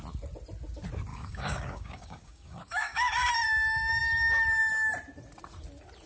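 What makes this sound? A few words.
rooster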